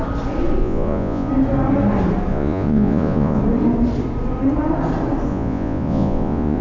Sitting on a bench at the Aranda De La Parra hospital and then walking through various areas of the ground floor / first floor.
I made this recording on march 19th, 2022, at 1:04 p.m.
I used a Tascam DR-05X with its built-in microphones.
Original Recording:
Type: Stereo
Esta grabación la hice el 19 de marzo de 2022 a las 13:04 horas.
Usé un Tascam DR-05X con sus micrófonos incorporados.